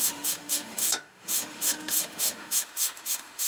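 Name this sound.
ratchet wrench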